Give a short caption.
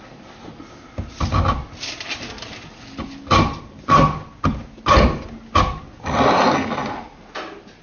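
Checkering file cutting thumb jimping grooves into the steel spine of a knife blade clamped in a vise: several groups of quick file strokes, with short pauses between them.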